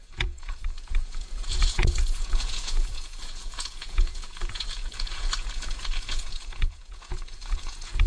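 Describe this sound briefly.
Mountain bike descending a rough, rocky trail: constant irregular rattling and knocking from the bike and camera mount as it hits rocks, over a steady low rumble of wind on the microphone.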